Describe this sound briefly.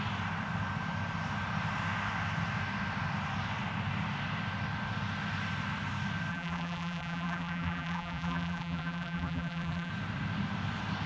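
Claas Lexion 770 TT combine harvester running steadily under load while cutting wheat.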